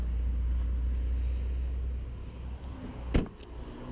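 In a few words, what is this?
car door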